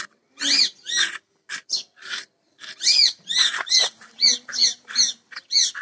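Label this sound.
animal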